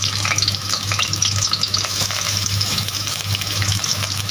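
Chopped onion frying in hot soybean oil in a pot: a steady sizzling hiss full of fine crackles and pops.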